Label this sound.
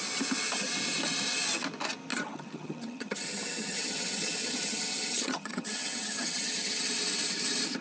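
electric screwdriver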